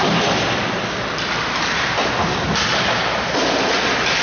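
Ice hockey game noise in a rink: a steady din with several sharp knocks against the boards and glass.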